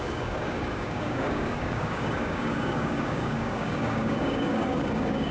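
Twin outboard motors running under throttle as a center-console boat pulls away from the dock, a steady engine drone that grows a little louder in the second half.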